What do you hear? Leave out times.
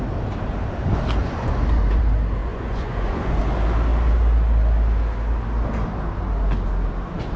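Street traffic at a tram stop, with electric trams running.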